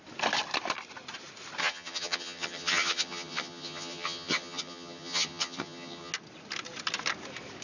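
A Stonebridge brass folding candle lantern being folded up by hand: irregular metallic clicks and short rattles as its hinged panels are worked shut.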